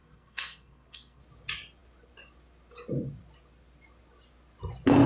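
Soft, short wet sounds of rice being worked by hand on a plate and dal poured from a small steel bowl. About four and a half seconds in, a single loud clunk with a short ring, as the steel bowl is put down.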